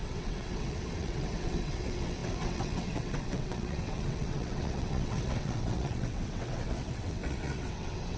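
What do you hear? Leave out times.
Coal train's hopper cars rolling past: steel wheels running on the rails with a steady clickety-clack over the rail joints.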